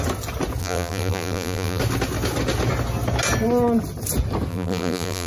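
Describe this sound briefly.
Beef cattle mooing at a feed bunk.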